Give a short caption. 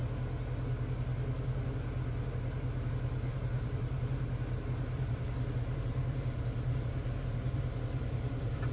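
A steady low mechanical hum, as of a fan or motor.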